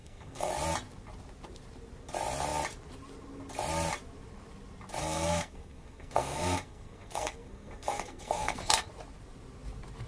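Jack industrial flatbed sewing machine stitching through corduroy in short runs: five bursts of about half a second each, then four quick short spurts of stitching near the end.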